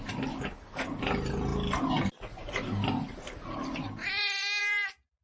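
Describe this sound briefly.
A sequence of animal calls.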